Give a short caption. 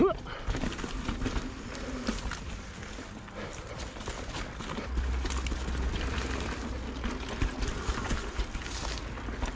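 Mountain bike being ridden fast down a rough dirt trail: tyre noise with a constant clatter of small knocks and rattles from the bike over roots and rocks.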